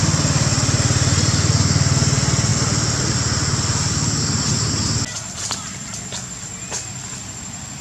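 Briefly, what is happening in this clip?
Outdoor background sound.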